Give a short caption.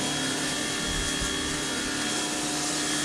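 A motor-driven machine running steadily at constant speed: an even hum with a faint high whine over a rushing noise.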